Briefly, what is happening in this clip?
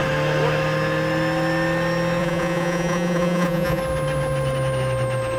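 Skoda Fabia R5 rally car's turbocharged four-cylinder engine heard from inside the cabin, accelerating hard with three quick upshifts, each dropping the pitch. Past the stage finish it lifts off, and the engine note and a high whine fall away to a low steady run. A steady electrical hum runs underneath.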